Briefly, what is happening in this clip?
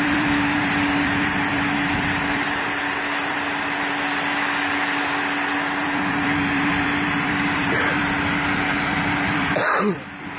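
Crawler crane's diesel engine running steadily under load with a constant hum, over the general noise of the site.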